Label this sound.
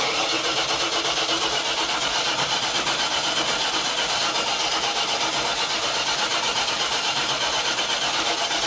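engine starter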